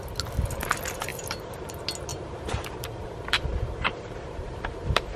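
Oil crackling and spitting in a hot steel frying pan on a gas camping stove as the pan is seasoned, irregular sharp ticks over a low rumble.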